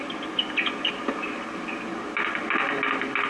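Sharp clicks and taps from a doubles tennis rally, with a few single strikes early on and a quick cluster of clicks about two and a half to three and a half seconds in.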